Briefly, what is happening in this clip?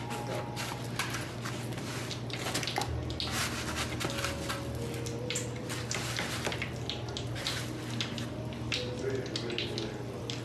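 Cube steak frying in a skillet of hot oil: a faint, irregular crackle and spatter throughout, over a steady low hum, with soft squishy sounds of meat being pressed into breadcrumbs.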